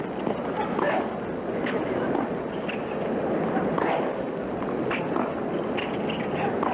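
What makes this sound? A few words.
tennis match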